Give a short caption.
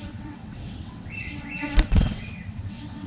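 An insect buzzing steadily close by.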